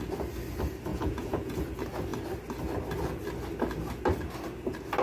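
Screwdriver driving the microwave's top screws back in: a run of faint small ticks and scrapes, with a few sharper clicks about three and a half and four and a half seconds in.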